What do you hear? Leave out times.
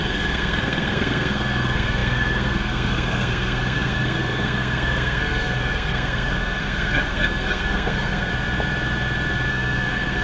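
Cabin noise of a Eurocopter EC120 Colibri single-turboshaft helicopter in flight.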